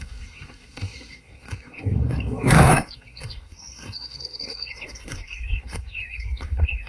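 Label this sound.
horse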